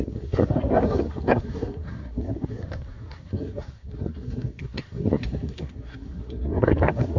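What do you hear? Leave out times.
Wind buffeting the microphone on an exposed mountain ridge, mixed with the scrape and crunch of footsteps and hand contact on loose limestone scree.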